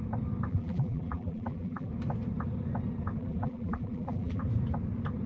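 A car's turn-signal indicator ticking evenly, about three ticks a second, inside the cabin, over a steady low rumble.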